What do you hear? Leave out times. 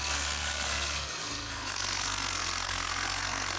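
Deutz F6L912 air-cooled, naturally aspirated six-cylinder diesel in a tractor, running steadily while pulling a tillage implement. Its note changes abruptly in pitch a few times.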